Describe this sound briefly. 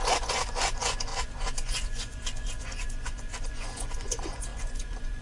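Close-up crunching of crispy fried pork rinds (Mac's Cracklin' Curls) being chewed: a quick run of sharp crackles that thins out as the chewing goes on.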